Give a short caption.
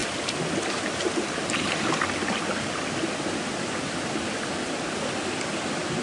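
River water rushing over and around rocks, with intermittent splashing as a person wades and moves through the water.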